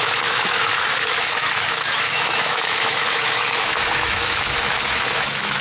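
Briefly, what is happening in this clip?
Whole barracuda frying in hot oil in a wok.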